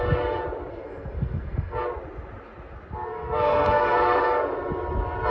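Amtrak train's Nathan K5LA five-chime air horn sounding in a series of blasts: a long blast that ends about half a second in, a short toot, a second long blast, then another short toot near the end. A low rumble runs underneath.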